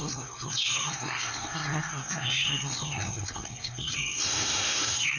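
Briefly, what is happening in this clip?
Outdoor ambience: a steady high insect drone with birds chirping now and then.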